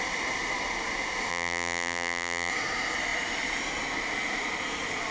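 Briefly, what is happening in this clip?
Steam locomotive Nickel Plate Road 765, a 2-8-4 Berkshire, blowing off its built-up excess steam in a loud steady hiss as it stands to cool down.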